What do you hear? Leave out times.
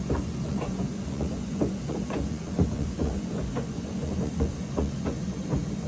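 Front-loading washing machine in its wash cycle.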